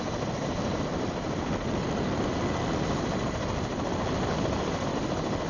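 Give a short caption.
Kamov coaxial-rotor naval helicopter hovering, a steady, loud rotor and engine noise.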